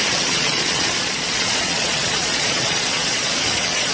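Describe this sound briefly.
Rushing water from a river and waterfall, a steady hiss.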